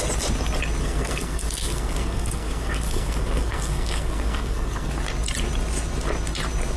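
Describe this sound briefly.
Close-miked biting and chewing of spicy roast chicken.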